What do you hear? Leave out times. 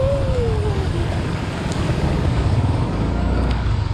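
Heavy rain and tyre spray on a wet road, heard from a camera riding through a downpour: a steady low rumble of wind on the microphone under an even hiss of rain and water.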